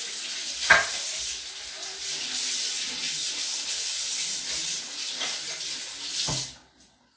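Kitchen tap running into a sink basin while hands wash in it, a steady rush of water. There is a sharp knock about a second in and another just before the water cuts off near the end.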